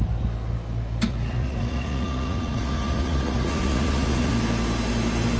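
Carrier TECH 2000 heat pump outdoor unit starting up: a sharp click about a second in, then its Tecumseh compressor comes on with a steady hum that joins the drone of neighbouring units already running.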